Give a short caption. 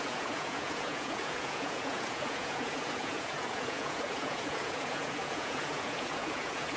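Steady rushing of flowing water, like a stream or waterfall, an even unbroken wash of sound.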